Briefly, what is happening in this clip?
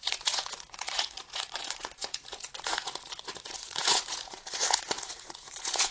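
Foil wrapper of a 2014-15 Upper Deck Premier hockey card pack crinkling and tearing as it is torn open and peeled back by hand, with several louder crackles.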